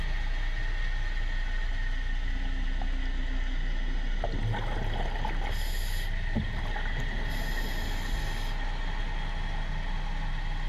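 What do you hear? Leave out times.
Underwater recording during propeller polishing.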